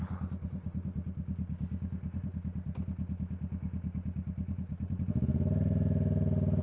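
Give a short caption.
Motorcycle engine idling with a steady pulsing beat.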